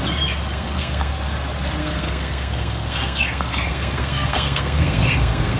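A car engine idling with a steady low rumble, with small birds chirping now and then.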